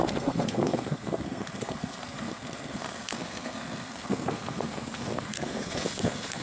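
Mountain bike ridden along a dirt trail strewn with leaves: tyres rolling over the ground, wind on the microphone, and frequent sharp clicks and rattles as the bike jolts over bumps.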